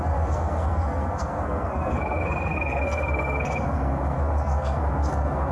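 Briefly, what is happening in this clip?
Common iora singing.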